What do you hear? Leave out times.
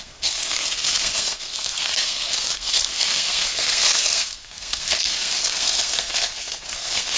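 Artificial flowers rustling and crinkling close to the microphone as long-nailed fingers brush and scrunch their petals and beaded stems.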